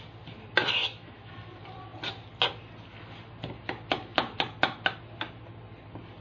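Metal fork stirring a wet mix of chopped herbs and sauce in a wooden bowl, knocking and scraping against the bowl. A few scattered clicks come first, then a quick run of about four or five clicks a second near the middle, which stops well before the end.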